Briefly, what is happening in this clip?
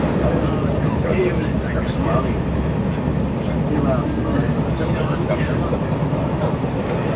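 Passenger train running at speed, heard from inside the carriage: a steady low rumble of wheels on track with scattered light clicks, under indistinct voices.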